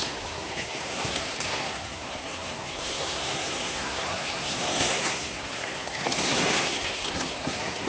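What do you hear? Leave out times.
Shallow sea water lapping and trickling over flat shoreline rocks, a steady wash with a few louder surges.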